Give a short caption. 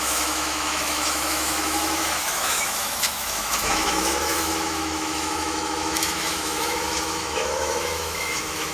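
Plastic toy wheel loader worked by hand, its bucket scraping sand and tipping it into a plastic toy dump truck.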